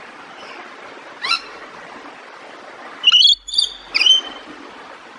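Rainbow lorikeet calling: one short, high call, then about two seconds later three louder, sharp calls in quick succession.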